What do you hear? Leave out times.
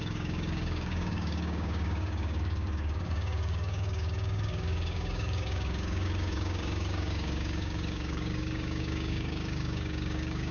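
Motorized outrigger boat's engine running steadily under way, over a hiss of wind and water.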